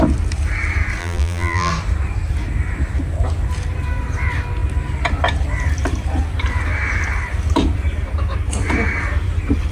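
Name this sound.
bird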